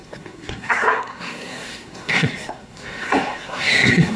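Small Pomeranian dogs barking excitedly in short, sharp yaps, about four times with pauses between.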